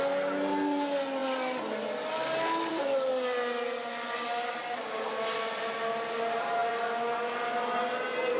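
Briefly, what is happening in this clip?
2017 Formula 1 cars' 1.6-litre turbocharged V6 engines at high revs as several cars pass in succession. Their high, overlapping engine notes bend and step in pitch a few times.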